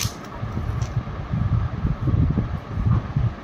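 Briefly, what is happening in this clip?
Irregular low rumble of air buffeting the microphone over a faint steady hum.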